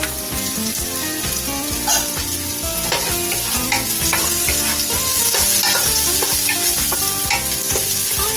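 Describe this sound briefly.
Chopped garlic and sliced onion sizzling in hot oil in a nonstick pot while being stirred with a wooden spoon.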